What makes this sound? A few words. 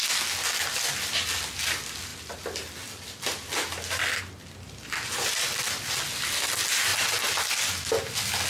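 bubble wrap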